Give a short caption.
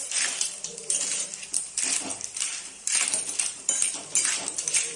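Metal spoon stirring shell-on clams in a metal kadhai.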